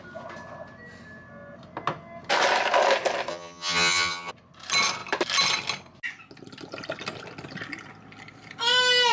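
Ice cubes tipped into a glass, clattering and clinking against it in several loud bursts, the glass ringing briefly, then juice poured from a bottle into the iced glass. Near the end, a short pitched sound that drops in pitch as it ends.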